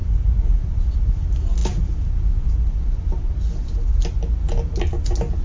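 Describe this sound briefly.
Hands pulling and working old plastic split loom and tape off a wire bundle, giving irregular small clicks and crackles, over a steady low rumble.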